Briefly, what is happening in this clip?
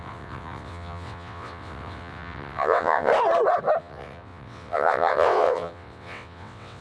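Dogs barking at each other through a fence.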